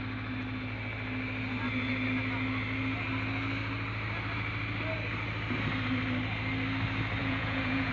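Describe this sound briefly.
Diesel engine of a self-loading concrete mixer running steadily while it discharges concrete down a chute into the wet well's rebar cage.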